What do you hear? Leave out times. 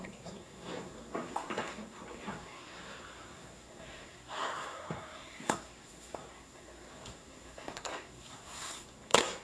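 Kitchen handling noises: utensils and containers being picked up and set down on a stone countertop.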